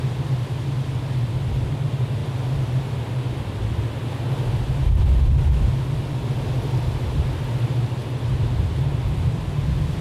Sound effects > Natural elements and explosions
Wind howling over Reservoir No 2
Storm Henk recorded at the Walthamstow Wetlands reservoirs in January 2024. 57mph wind gusts over large open expanses of water in north east London. Mono recording with a Zoom H5 with a Rode NTG-1. Basic deadcat wind protection, with the microphone pointed away from the wind, shielded by my body. Limited processing including some mild compression of wind distortion; slight boost to LF and HF; normalised to -1dB.
field-recording, storm, water, weather, wind